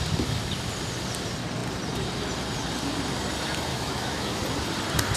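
Steady outdoor street background noise with a hum of distant road traffic, and a couple of faint clicks about five seconds in.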